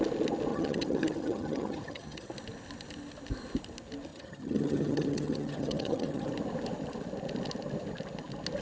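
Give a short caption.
Scuba regulator breathing underwater.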